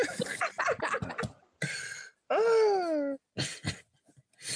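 People's voices making sounds without clear words: short breathy vocal bursts, then a drawn-out vocal tone that falls in pitch about two and a half seconds in.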